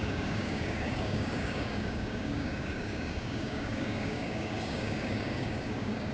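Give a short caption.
Double-stack intermodal freight train rolling past, its container well cars making a steady rumble and clatter of wheels on rail.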